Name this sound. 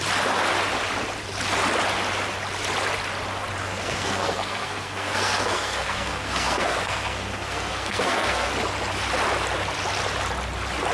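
lake waves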